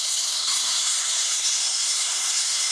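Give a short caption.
DeWalt cordless rotary cut-off saw with a segmented blade cutting through the deadbolt of an Adams Rite mortise lock in an aluminium storefront door, running steadily at full speed.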